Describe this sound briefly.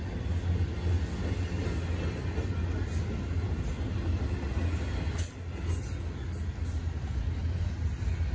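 Double-stack container train rolling past at close range: a steady low rumble of steel wheels on rail.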